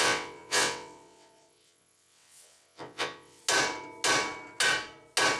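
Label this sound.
hammer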